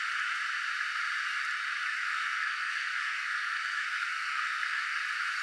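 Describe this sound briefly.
Steady rushing cabin noise of an airliner descending on approach, airflow and engine noise blended into an even hiss that sounds thin, with no low rumble.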